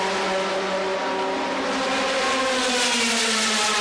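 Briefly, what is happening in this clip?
Onboard sound of a Ferrari GT race car's engine running hard.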